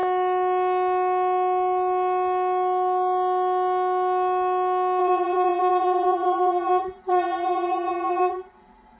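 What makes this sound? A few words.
train horn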